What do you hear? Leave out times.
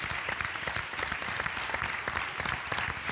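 Studio audience applauding, many hands clapping together.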